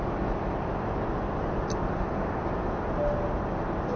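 Steady cabin noise of a Boeing 777-300ER in flight: an even, low rush of engine and airflow noise, with a faint click about two seconds in.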